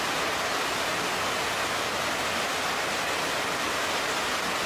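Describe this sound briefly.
Steady rushing of a shallow, rocky creek running over stones.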